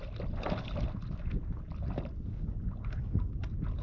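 Wind buffeting the microphone with a steady low rumble, with scattered light taps and knocks.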